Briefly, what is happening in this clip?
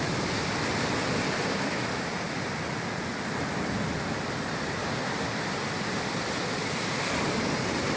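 Gentle Black Sea waves breaking and washing over a rocky sand beach.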